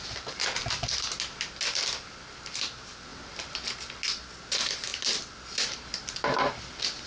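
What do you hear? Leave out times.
Small printed blind-box packets and plastic parts bags being torn open and crinkled by hand.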